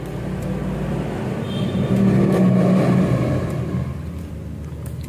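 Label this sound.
vehicle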